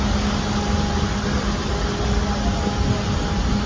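Steady low rumbling background noise with a faint constant hum through it.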